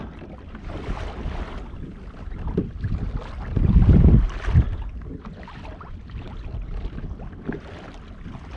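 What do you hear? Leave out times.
Wind buffeting the microphone on an open-water kayak, over a steady rush of water and wind noise.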